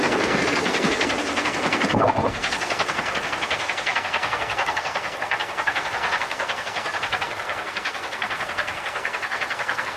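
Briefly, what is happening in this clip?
LNER K1 class 2-6-0 steam locomotive working hard, its exhaust beats coming thick and fast over the rumble of the train.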